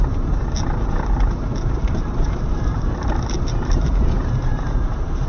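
A car driving, heard from inside the cabin through the dashcam's microphone: a loud, steady low rumble of engine and tyre noise, with a few light clicks or rattles.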